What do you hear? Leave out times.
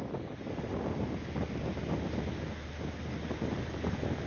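Wind buffeting the microphone over the rush of water churning along a moving ship's hull, with a steady low drone from the ship's engines underneath.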